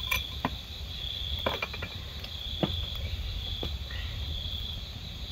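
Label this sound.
cricket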